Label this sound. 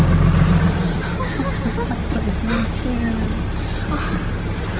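truck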